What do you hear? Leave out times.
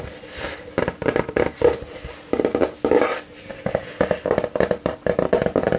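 Fingernails and fingertips tapping and scratching on the face of a brown charger plate with a beaded rim.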